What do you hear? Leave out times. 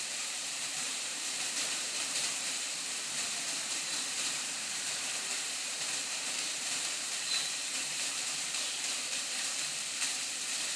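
Fountain water cascade and foam jets splashing, a steady high rush of falling water.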